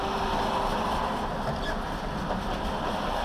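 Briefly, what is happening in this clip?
Steady road and engine noise heard inside a moving car's cabin.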